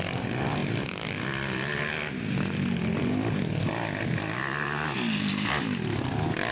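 Dirt bike engine revving up and down in repeated rising and falling sweeps as it is ridden around the track. Two short sharp knocks stand out near the end.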